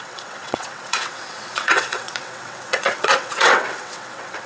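A few short, quiet clicks and clinks of metal tongs, a plate and a glass casserole dish being handled in the kitchen, with the loudest clink about three and a half seconds in.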